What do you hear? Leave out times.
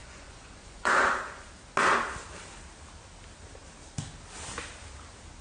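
Helmet-mounted Peltor Optimum III earmuffs being fitted to the sides of a 3M Peltor G3000 safety helmet.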